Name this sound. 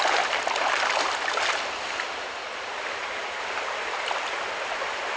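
creek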